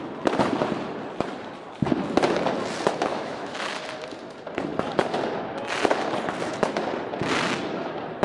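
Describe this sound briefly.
A dense, unbroken barrage of consumer fireworks and firecrackers going off all around, sharp bangs and cracks overlapping one another.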